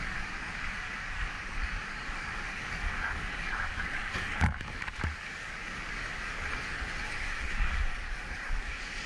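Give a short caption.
Steady rushing of water in a canyon creek, with a small waterfall pouring into a pool.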